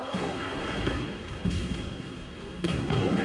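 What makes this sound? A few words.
signal tone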